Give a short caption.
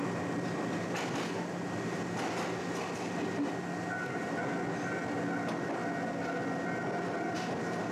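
Electric commuter train heard from the driver's cab, running and slowing into a station with a steady hum and whine.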